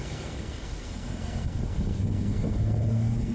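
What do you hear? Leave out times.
Fire engine siren sounding a slow wail.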